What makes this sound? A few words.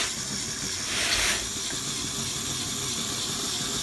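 pneumatic system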